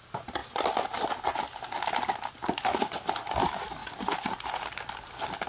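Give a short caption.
A Beyblade's cardboard box being opened by hand: a few small clicks.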